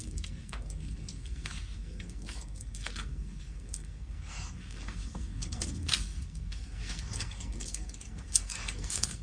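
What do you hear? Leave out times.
Hair-cutting shears snipping through quickweave hair, in irregular runs of quick, crisp snips with short pauses between, over a low handling rumble.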